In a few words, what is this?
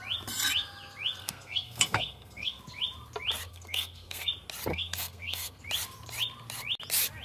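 kitchen knife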